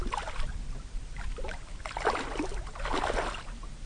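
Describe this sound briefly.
Water splashing and sloshing in irregular bursts, over a low steady rumble of wind on the microphone.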